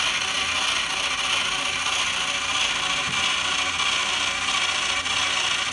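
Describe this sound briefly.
3D-printed pusher centrifuge model running, its plastic drive and spinning perforated basket making a steady, rapid mechanical clicking and whirring.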